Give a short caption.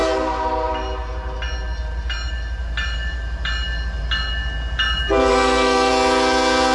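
An approaching Union Pacific diesel locomotive sounds its multi-chime air horn in four blasts, three long and a shorter fourth, over a steady low engine rumble that grows louder.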